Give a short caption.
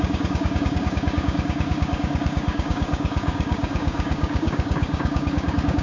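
Engine-driven sawmill running steadily, a constant loud mechanical drone with a strong hum, while a timber beam is fed through the saw.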